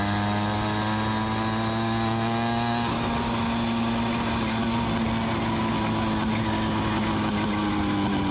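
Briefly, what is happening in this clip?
FM-80 two-stroke race engine with a mini expansion chamber on a motorized bicycle, running hard under way.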